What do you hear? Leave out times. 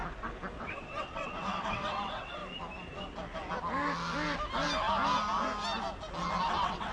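Many waterfowl honking and calling over one another, some calls drawn out and high.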